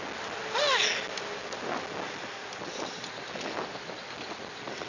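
Wind buffeting the microphone of a bike-mounted camera while cycling, over steady road noise. About a second in there is a brief vocal sound.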